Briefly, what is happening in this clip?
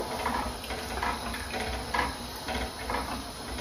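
Spatula stirring red wine in a small saucepan, making faint, irregular taps and scrapes against the pan.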